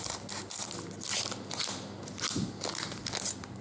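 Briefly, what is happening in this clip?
Scissors snipping the sealed ends off foil trading-card packs one after another, the metallic foil wrappers crinkling as they are handled between cuts.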